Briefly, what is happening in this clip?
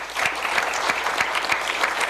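Audience applauding.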